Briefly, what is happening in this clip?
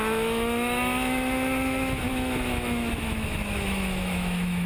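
Kawasaki Z1000's inline-four engine heard from on board at track pace.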